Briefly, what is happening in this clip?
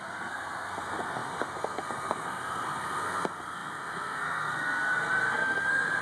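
Jet engine of a jet-powered Kenworth semi truck running at the starting line, a steady rush with a whine that slowly rises in pitch as the turbine spools up.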